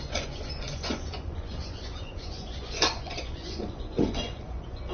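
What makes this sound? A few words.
goldfinch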